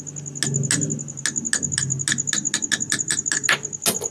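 Small hammer tapping a steel pin punch, about fourteen quick light metal taps at roughly four a second. It is driving the retaining pin out of a sewing machine bobbin winder's pulley hub to free a jammed winder.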